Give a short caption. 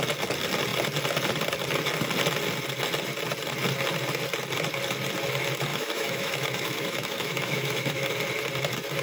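Countertop electric blender running at speed, blending ripe mango, milk and crushed ice into a mango shake: a steady motor whir with the churn of the contents, easing slightly in level over the run.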